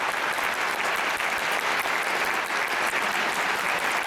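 Large audience applauding steadily, a dense continuous clapping that neither builds nor fades.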